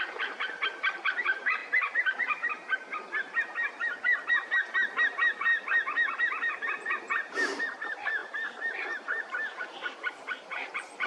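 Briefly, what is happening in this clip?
White-tailed eagles calling in courtship: long runs of rapid yelping notes, one run after another.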